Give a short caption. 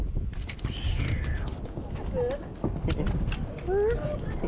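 Wind buffeting the microphone in a steady low rumble.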